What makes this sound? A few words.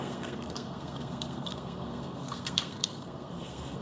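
crab shell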